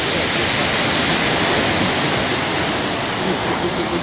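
Surf from a stormy sea breaking and washing up a pebble beach: a steady, loud rush.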